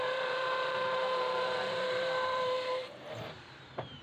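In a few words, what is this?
machine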